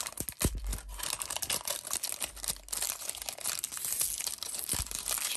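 Thin printed plastic wrapper being torn and peeled off a plastic Mini Brands capsule ball by hand: continuous crinkling and crackling with many sharp little clicks.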